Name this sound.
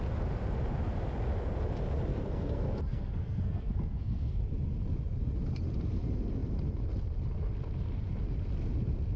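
wind noise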